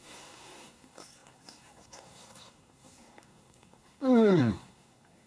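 A man chewing a mouthful of baked potato, with small soft clicks. About three and a half seconds in comes a short, loud vocal exclamation that drops sharply in pitch, a reaction to the pungent horseradish sauce.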